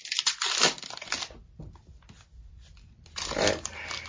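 Foil wrapper of a trading-card pack being torn open and crinkled, in a run of crackly rustles for the first second and a half. After a short lull the wrapper crinkles again as the stack of cards is pulled out near the end.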